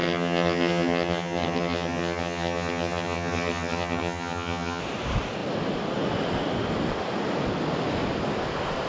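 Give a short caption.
Fast mountain river rushing over rapids, a steady noise, with wind rumbling on the microphone.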